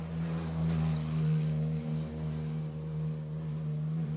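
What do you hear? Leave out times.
Porsche 991.2 GT3 R race car's flat-six engine running at a steady low note as the car rolls slowly down the pit lane.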